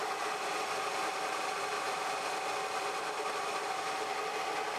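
Manual lathe running at about 720 rpm while its insert takes a light facing cut across the end of a spinning bar. It is a steady machine hum with two steady tones over an even noise.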